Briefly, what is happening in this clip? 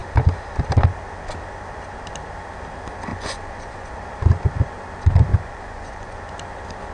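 Computer keyboard being typed on in short bursts of key clicks, about five bursts with pauses between them.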